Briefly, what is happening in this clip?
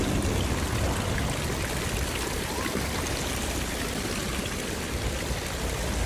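Running cast-stone garden fountains, water steadily splashing and trickling from bowl to bowl.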